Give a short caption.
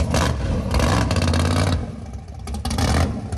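Large car engine running loud and steady.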